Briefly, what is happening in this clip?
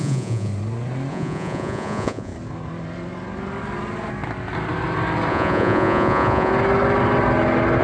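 Race car engines revving and accelerating hard. The pitch climbs, falls back and climbs again over and over, and the sound changes abruptly several times.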